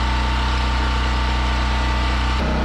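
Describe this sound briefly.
Huttenberg H8500W generator's 6.5 HP petrol engine running steadily with no load.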